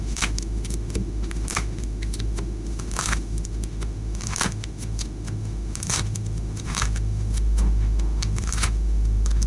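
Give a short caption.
Small pieces being pressed and popped out of a soft silicone heart-shaped mould.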